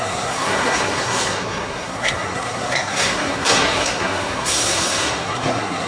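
Pulp slurry drawn from a sampling valve on a stainless pulp line into a glass beaker: a steady rushing hiss with two light clinks a little past one and a half and two and a half seconds in, then several short, louder surges of gushing.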